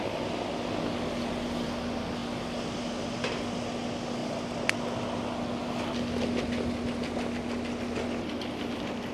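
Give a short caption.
Goodman air-conditioner condensing unit running steadily, its compressor and condenser fan going again on a new capacitor and contactor.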